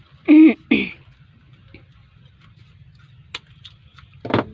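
A short two-part vocal sound about half a second in. Then light scattered ticks from paper peso banknotes being handled, with a sharper click near the end.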